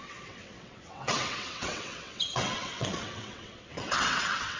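Badminton rackets striking a shuttlecock in a doubles rally: several sharp hits, about half a second to a second and a half apart, each ringing briefly in a large hall.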